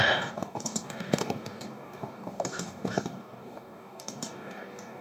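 A short breath right at the start, then light taps and clicks at irregular intervals from handling the hand-held phone that is recording, thinning out toward the end.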